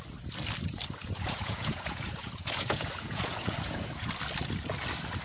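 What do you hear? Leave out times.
Wind buffeting the microphone on a small boat at sea: a steady low rumble with a few light knocks.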